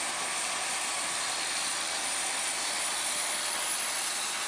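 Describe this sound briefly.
Heavy machinery running steadily: a continuous engine noise.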